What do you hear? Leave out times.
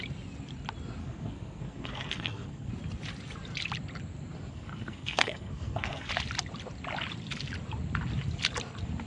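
Cast net and its rope being hauled in hand over hand out of shallow river water.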